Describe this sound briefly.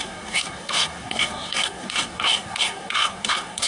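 Metal spoon stirring and scraping dry toasted grains in a pan.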